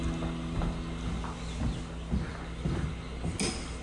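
A quiet room with a few faint soft knocks and one sharp click near the end.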